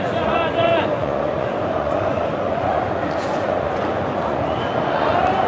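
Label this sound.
crowd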